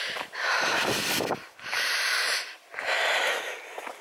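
A walker's breathing close to the microphone: about four breaths, roughly a second apart.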